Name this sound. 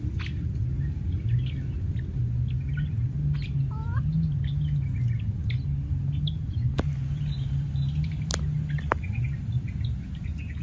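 monkey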